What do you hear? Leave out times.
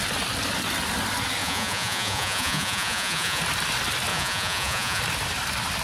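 HO scale Athearn EMD GP38-2 model diesel locomotive pulling a train of freight cars along the track: a steady running noise of its motor and the wheels on the rails.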